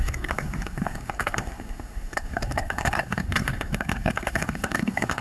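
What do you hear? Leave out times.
Ice skates gliding and scraping over thin lake ice, with many sharp clicks and crackles from the ice.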